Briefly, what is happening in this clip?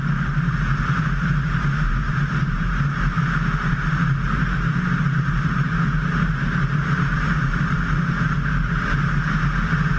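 A light aircraft's piston engine and propeller drone steadily in cruising flight, with a constant rush of wind over the outside of the airframe.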